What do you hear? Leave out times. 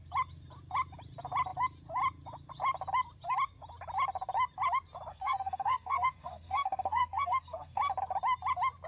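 White-breasted waterhen calling.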